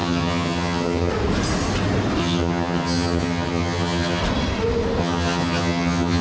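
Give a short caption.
Freight train cars loaded with double-stacked containers rolling past at close range: a steady rumble of steel wheels on the rails, with sharp clicks scattered through it as the wheels pass over the track joints.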